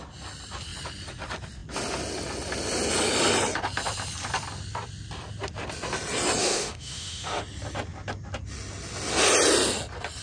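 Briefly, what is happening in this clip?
Cobra hissing in a wire-mesh cage trap.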